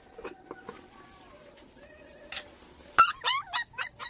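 A dog giving a quick run of short, high yelps and whines, starting about three seconds in, after a few faint clicks.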